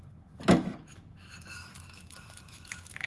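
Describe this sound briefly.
Close-miked eating sounds: soft chewing and mouth clicks over a mouthful of mapo tofu and rice.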